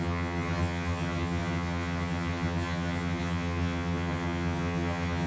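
A steady low mechanical hum, with no distinct knocks or clicks.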